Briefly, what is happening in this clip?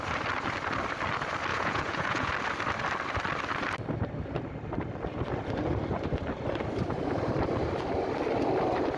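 Wind rushing and buffeting over the microphone of a motorcycle being ridden at road speed, with the bike's engine and tyre noise underneath.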